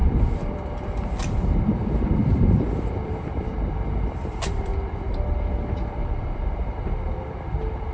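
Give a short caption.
Car driving slowly, heard from inside the cabin.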